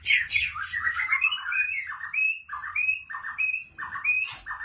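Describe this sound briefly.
White-rumped shama singing: fast runs of repeated notes.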